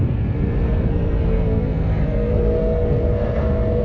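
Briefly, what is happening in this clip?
Aprilia Tuono V4 Factory's V4 engine on track, rising in pitch as it accelerates and falling away as it slows, with sudden pitch jumps at gear changes a few times.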